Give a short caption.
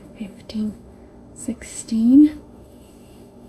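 A woman's quiet, half-whispered voice.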